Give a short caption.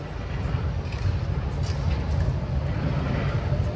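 City street noise.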